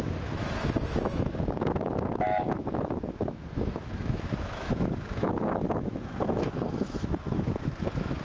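Traffic noise from cars crowded in a congested street, a dense uneven rumble. A short car-horn toot sounds about two and a half seconds in.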